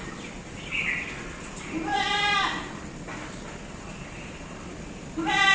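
An animal calling twice, about three seconds apart, each call short and wavering, over a faint quiet background.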